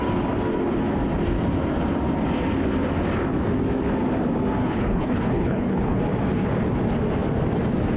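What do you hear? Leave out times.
Twin-engine Airbus widebody jetliner's engines running at high power during takeoff: a steady, loud roar with a high fan whine.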